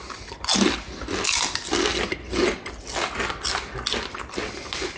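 Sea salt and cracked pepper chips being bitten and chewed, with a run of irregular crunches, the loudest about one and a half seconds in.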